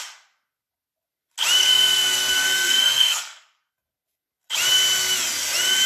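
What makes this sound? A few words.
power drill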